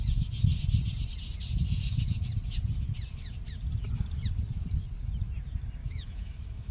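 Birds chirping, a quick scatter of short, high, falling calls that is thickest in the middle, over a low, uneven rumble of wind on the microphone.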